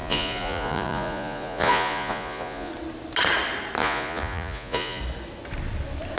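Badminton racket striking shuttlecocks, a sharp ping with each hit, three clear strikes about a second and a half apart, with lighter knocks in between.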